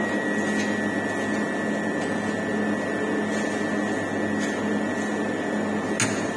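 Cryostat's refrigeration unit running with a steady hum and a thin, constant high whine, with one sharp click near the end.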